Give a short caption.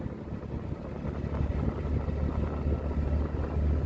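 Auto-rickshaw engine running steadily as the rickshaw drives along, heard from inside the open cab as a low drone, with wind noise on the microphone.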